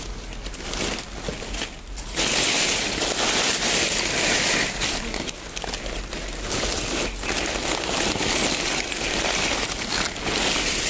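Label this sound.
digging by hand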